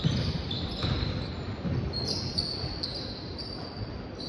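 A basketball bouncing on a gym floor during play, with short high-pitched squeaks of sneakers on the court.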